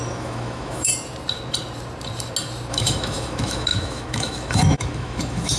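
Irregular light metallic clicks and clinks of a hex key working the set screws of Moen tub spout and shower lever trim, with a louder, duller knock about five seconds in.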